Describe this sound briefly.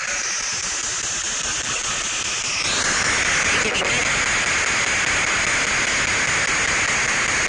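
Ghost box (spirit box) radio sweeping through stations.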